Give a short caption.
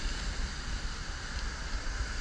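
Ocean surf: a wave breaks and washes up the beach.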